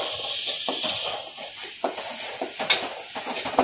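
Spice paste sizzling as it fries in hot mustard oil in a steel karahi. A metal spatula stirring it knocks and scrapes against the pan in four sharp clinks.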